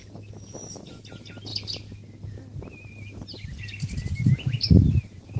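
Small songbirds chirping and trilling in short high calls over a faint steady hum. In the last second or so, a few loud low bumps of noise come in, louder than the birds.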